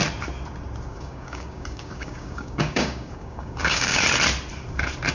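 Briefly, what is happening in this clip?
A deck of cards being shuffled by hand.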